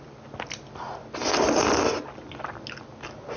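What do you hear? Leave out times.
Close-miked eating of noodle soup: a steady run of small wet chewing clicks.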